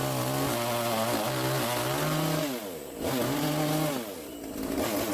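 Two-stroke Titan petrol chainsaw with a 49 cm bar running while cutting into a log, heard quietly. Its engine note drops twice and picks back up.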